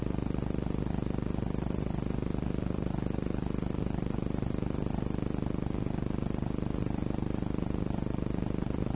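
Steady mechanical hum of an underwater remotely operated vehicle's motors and thrusters, made of several even low tones with a thin high whine above, unchanging throughout.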